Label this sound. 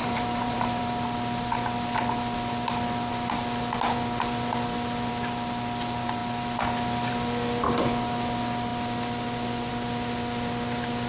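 quadcopter handling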